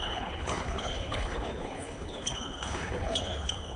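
Sports shoes squeaking repeatedly in short bursts on a wooden gym floor, with sharp racket-on-shuttlecock strikes, in a large echoing sports hall with voices chattering around.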